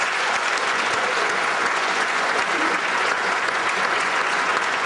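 Convention audience applauding, a dense, steady clapping that holds at an even level.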